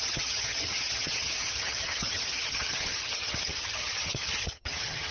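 Chopped onion sizzling in hot oil in a frying pan with tempered mustard and fennel seeds: a steady sizzle with scattered sharp pops. The sound breaks off for an instant near the end.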